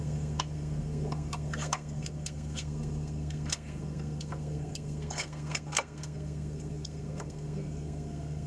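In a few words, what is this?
engine pulley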